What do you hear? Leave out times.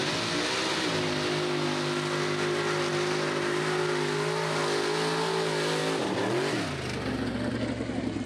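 Pickup truck's engine revving in short blips at a mud bog start line.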